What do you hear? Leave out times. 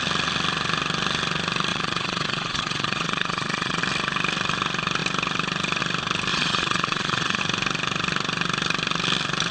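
Racing riding lawn mower's small engine running steadily under the rider, heard up close from the helmet.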